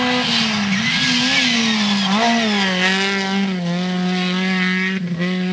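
Volkswagen Golf rally car's engine running hard through a gravel corner. The engine note holds high, then drops and wavers about half a second in, as the driver lifts and gets back on the throttle. It settles at a lower, steady pitch as the car pulls away.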